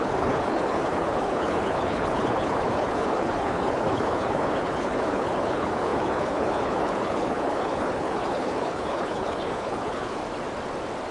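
Stream water flowing steadily over the riverbed, with an even rushing sound that slowly fades near the end.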